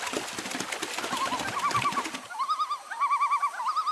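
Splashing and flapping on water for the first couple of seconds. Then a repeated warbling animal call, short wavering trills coming in quick phrases, which carries on to the end.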